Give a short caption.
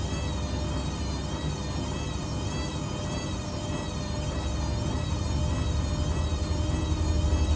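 Zanussi ZWF16070W1 front-loading washing machine spinning its drum with water and suds inside.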